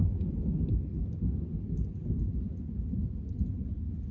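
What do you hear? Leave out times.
Heavy rain pouring down with rolling thunder.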